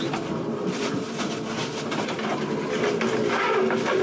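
Unboxing noise: a plastic-wrapped softbox and its long cardboard box being handled, with rustling, scraping and light knocks. The loudest stretch, a rasping scrape, comes about three seconds in.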